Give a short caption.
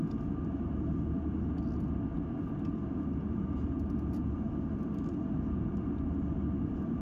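Cabin noise of an Airbus A320-family jet airliner in flight: a steady, even low roar with faint steady hum tones riding above it.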